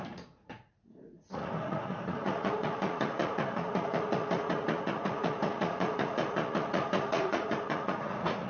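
Electric can opener cutting around a can of black beans: a steady motor hum with rapid even ticking, about six ticks a second. It stops briefly about half a second in, then runs again and stops near the end.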